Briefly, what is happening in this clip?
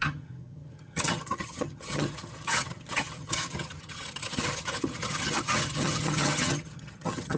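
A cardboard shipping box being opened by hand: packing tape scraped and torn and the flaps pulled open in irregular bursts.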